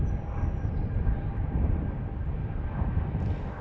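Small twin-turboprop airliner taking off, its engine noise a steady low rumble that slowly fades.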